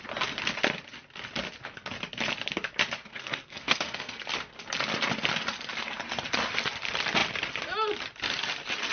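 Clear plastic protective film from a new iMac's screen crinkling and crackling as it is pulled away and handled, a dense run of tiny crackles throughout.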